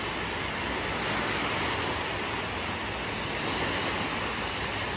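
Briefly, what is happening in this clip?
Small waves of the Adriatic Sea breaking and washing up onto the beach, a steady wash of surf.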